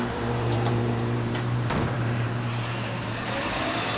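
A car engine idling steadily, with a car door shut once about two seconds in.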